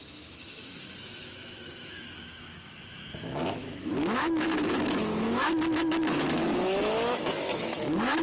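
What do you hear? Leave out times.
Lamborghini V10 revved hard over and over.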